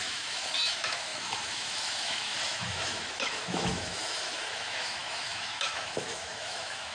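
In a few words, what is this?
frying food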